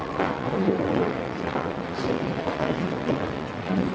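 Steady rumble and shuffling of a large congregation in a reverberant church, with a few sharp knocks, the clearest about half a second in.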